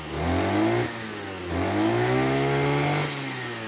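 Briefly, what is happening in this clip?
Maruyama BIGM BP2520M brush cutter's small 25.2 cc two-stroke engine revving: a few throttle blips.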